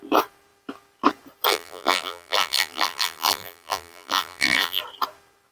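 A person chewing and crunching food, with irregular short crunches and mouth clicks about two or three a second. The loudest burst comes about four and a half seconds in.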